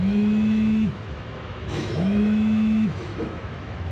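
Small electric motor, the fuel pump in the tank, switching on and off about every two seconds. Each run lasts about a second, spinning up and winding down in pitch. It starts three times, the last near the end.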